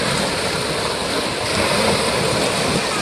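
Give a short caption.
Small sea waves washing and splashing against a rocky shore in a steady wash of surf, with an occasional louder splash.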